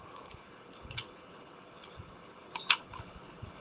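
A few light clicks and taps from a cardboard product box being held and turned in the hand, the loudest a quick double click about three seconds in.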